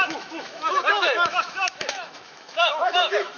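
Footballers shouting short calls to each other across the pitch during play, in bursts of several voices. A few sharp knocks of the ball being kicked are heard in between.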